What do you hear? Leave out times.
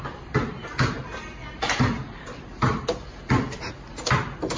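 Footsteps on a hard tiled floor.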